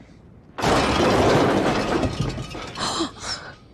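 A sudden loud crash from the film's soundtrack, around an old car, starting about a second in and running on for about two seconds, followed by two shorter noisy bursts near the end.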